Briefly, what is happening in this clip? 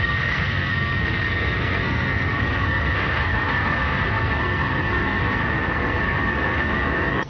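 Lockheed C-5 Galaxy's four turbofan jet engines at takeoff power, a loud steady rush with a high whine over it, as the transport rolls down the runway and lifts off.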